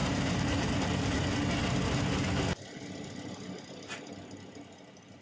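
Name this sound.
motor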